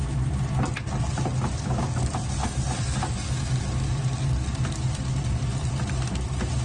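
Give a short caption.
A metal spatula and a slotted turner scraping and tapping in a frying pan as a pancake is cut in half, giving scattered short clicks. Under them runs a loud, steady low hum.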